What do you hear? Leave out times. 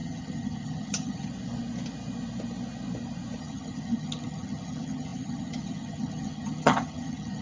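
Nickel tabs on a pack of LG MH1 18650 lithium cells being pushed down and bent flat by hand.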